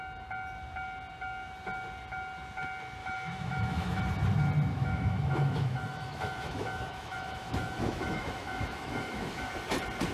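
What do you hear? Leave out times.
Japanese level-crossing warning bell ringing with an even, rapid two-tone clang while a Hankai tram approaches.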